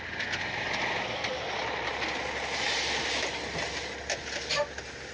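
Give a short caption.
Loaded flatbed tow truck driving slowly over rough dirt, its diesel engine running steadily while the burned RV frame and tie-down chains on the deck rattle and clank with frequent sharp metal knocks.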